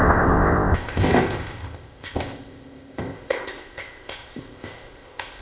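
Lathe gouge cutting a spinning resin-and-golf-ball blank, a rough, heavy scraping that stops sharply after about a second and a half. Then a series of light knocks, irregular and a fraction of a second to a second apart, over a faint steady high whine.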